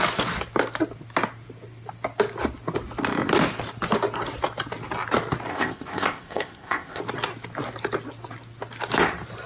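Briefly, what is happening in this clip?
Cardboard box and packaging rustling and crinkling as hands cut and pull at twist ties with a knife, with scattered small clicks and knocks.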